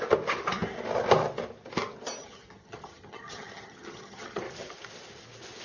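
Cardboard box and the wrapped gimbal being handled: an irregular run of scrapes, taps and rustles, busiest and loudest in the first half, then quieter.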